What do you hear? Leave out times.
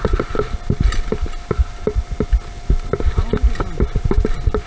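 Mountain bike rattling and clattering over loose rock on a fast descent.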